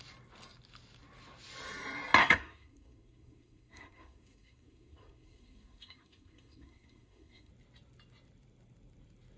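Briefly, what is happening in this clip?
Kitchen handling sounds: a metal muffin tin knocking and scraping on a wooden board, with faint taps and a paper rustle as pastry squares are pressed into its cups.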